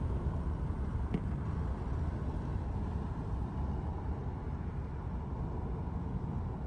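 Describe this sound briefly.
Car driving at speed, a steady low rumble of road and wind noise.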